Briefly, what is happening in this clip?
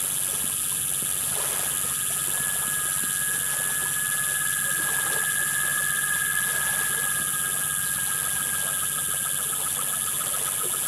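Evening chorus of insects and frogs.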